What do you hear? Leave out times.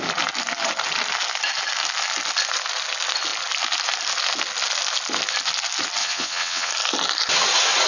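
Onions, green chillies and chicken pieces sizzle in hot oil in a metal kadai.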